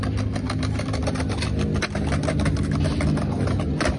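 Skateboard wheels rolling over paving tiles: a steady low rumble with faint ticks, broken twice by a sharp clack about two seconds apart.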